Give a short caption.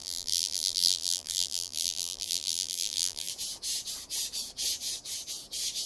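Stainless steel carving knife blade stroked rapidly back and forth on a Japanese waterstone.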